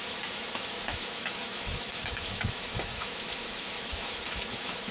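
Horse's hooves on a sandy arena: soft, irregular thuds and clicks as it walks, over a steady faint hum.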